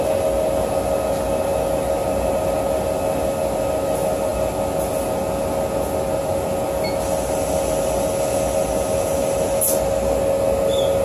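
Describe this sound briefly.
Accretech UF2000 wafer probing machine running while it loads a wafer: a steady hum with a strong mid-pitched tone and a fainter higher one.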